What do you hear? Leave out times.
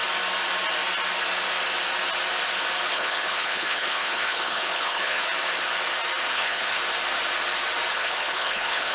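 Ryobi angle grinder running steadily, its disc grinding down weld blobs on a small welded steel part.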